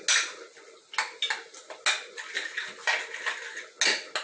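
A utensil stirring and beating eggs into a mashed cooked jiló mixture in a glass bowl, clicking and scraping against the bowl in quick, irregular strokes, roughly two a second. This is the mixing of the batter for jiló fritters.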